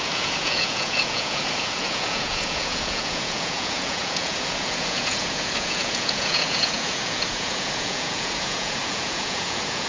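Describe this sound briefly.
Steady outdoor rushing noise of wind and moving water.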